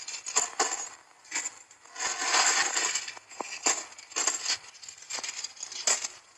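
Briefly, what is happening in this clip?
Coins clinking and rattling in uneven bursts, as if handled and counted out.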